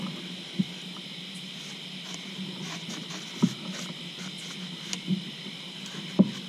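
Four sharp knocks from a landing net's pole being handled against a small boat's side, over a steady background hum.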